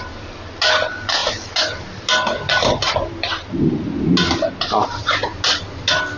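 Spatula tossing and stir-frying rice vermicelli in a stainless steel wok: irregular knocks and scrapes against the wok, about two or three a second, several leaving a short metallic ring.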